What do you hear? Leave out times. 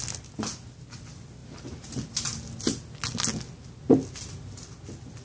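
Kittens scampering and pouncing on carpet while playing with a string toy: scattered soft thumps and short rustles.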